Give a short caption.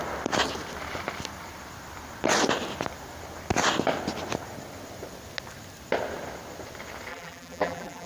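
Fireworks going off.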